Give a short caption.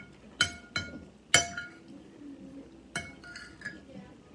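Metal spoon clinking against a ceramic dinner plate while scooping food: about ten sharp, ringing taps, unevenly spaced, with quieter stretches between.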